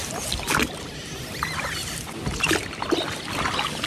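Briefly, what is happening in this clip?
Oars of a small inflatable pontoon boat rowing through lake water: irregular splashes and knocks from the strokes, with a steady low wash of water under them.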